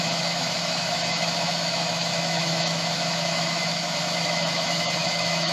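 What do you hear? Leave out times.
Electric mini chopper (blender) motor running steadily with a constant hum, its blade whipping frozen banana pieces and a little milk into a creamy purée.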